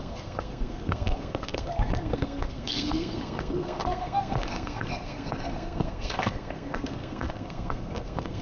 Soundscapes > Urban
20251118 PatiTramuntana AdriaMolina
Urban, Ambience, SoundMap